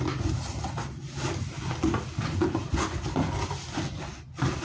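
Cardboard box and its packaging being handled and opened: irregular rustling with several light knocks and taps.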